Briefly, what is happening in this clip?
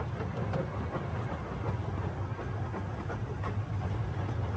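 Casey Jr. Circus Train's small cars rolling along narrow-gauge track: a steady low rumble with a constant run of wheel clicks and rattles over the rails.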